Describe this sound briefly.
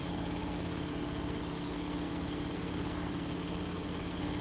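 Ford 460 cubic-inch big-block V8 idling steadily, its first run after 15 years without starting.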